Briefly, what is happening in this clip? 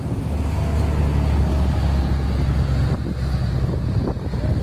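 Vehicle engine running at road speed on a wet road, its low drone shifting in pitch as the throttle changes.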